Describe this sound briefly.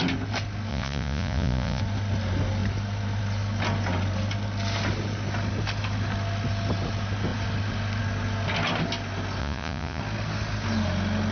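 Kobelco SK60-1 crawler excavator's diesel engine running steadily.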